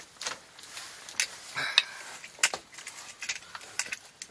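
Metal cooking pots and lids clattering and knocking as they are handled, a dozen or so sharp clinks, one near the middle ringing briefly.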